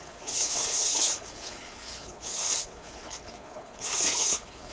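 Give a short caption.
A person slurping instant ramen noodles.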